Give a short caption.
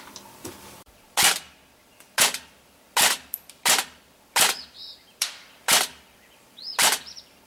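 A few knocks of the carbine and magazines being set down on a wooden table.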